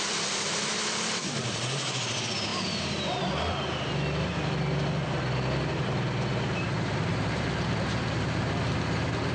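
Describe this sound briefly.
Modified turbocharged pulling tractor running at full throttle under load from the sled, with a high turbo whine over the engine.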